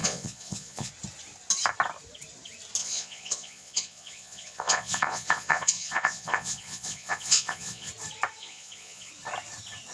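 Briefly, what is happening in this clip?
Stone pestle (nora) rubbed back and forth on a pitted stone grinding slab (shil), grinding garam masala.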